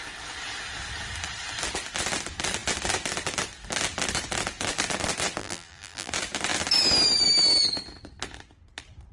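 TNT Fireworks Tyrannosaurus Rex fountain burning: a steady hiss of spraying sparks, turning into dense crackling about one and a half seconds in. About six and a half seconds in comes a loud whistle lasting about a second and falling slightly in pitch, then a few last crackles before the fountain stops.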